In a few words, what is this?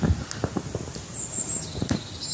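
stove door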